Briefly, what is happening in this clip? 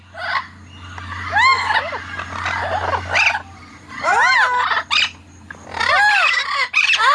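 Amazon parrots calling: clusters of short squawks and arching, whistled calls, one after another with brief pauses, over a steady low hum.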